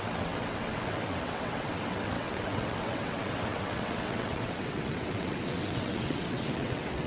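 Steady rushing of a shallow river.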